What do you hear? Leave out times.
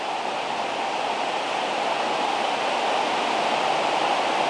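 Steady rushing of flowing water, a loud, even wash with no breaks.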